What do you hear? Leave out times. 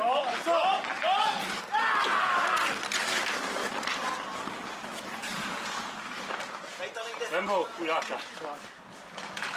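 Ice hockey skate blades scraping and carving on the ice, with occasional sharp clacks of sticks or puck, and players' voices calling out now and then.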